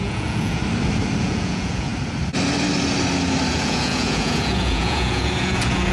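Mack MRU garbage truck with a McNeilus rear-loader body pulling away under engine power. After a cut, the truck drives up and passes close by, its engine pitch rising and falling and a heavy low rumble building as it goes past.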